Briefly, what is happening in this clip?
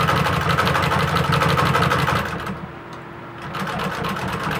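Consew industrial sewing machine running at a steady, fast stitch rate, sewing through a leather belt overlaid with cobra skin.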